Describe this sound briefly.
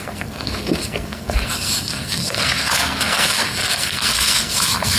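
A tarp rustling and crinkling as it is pulled and dragged across a roof of wooden poles, with scattered small scrapes and crunches.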